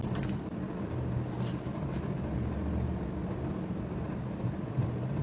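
Steady low room hum, with about four short scrapes or rustles as a plastic drafting ruler, a French curve and paper are shifted on a cutting mat.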